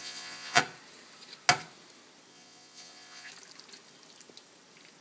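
Thick tomato sauce being poured from a metal skillet into a ceramic casserole dish, a faint pouring with a few small ticks. Two sharp knocks come about a second in and again a second later.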